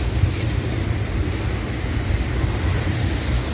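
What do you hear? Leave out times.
Water spraying from an expandable garden hose onto floor tiles: a steady hiss like rain.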